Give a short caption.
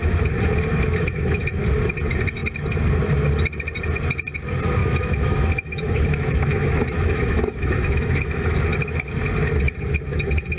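Race car engine running hard at high revs, heard from inside the car.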